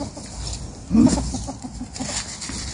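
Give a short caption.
Ferret digging and scrabbling in dry leaves and bark mulch: scattered scratchy rustles.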